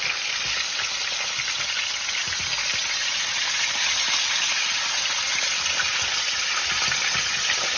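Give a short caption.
Whole seasoned red snapper frying in hot oil: a steady, dense crackling sizzle.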